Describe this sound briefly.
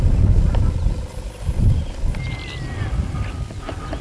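Irregular low rumbling of wind on the microphone in an open field.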